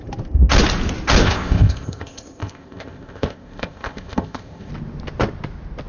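Two loud bangs about half a second apart, each with a long noisy tail, followed by scattered light clicks and knocks.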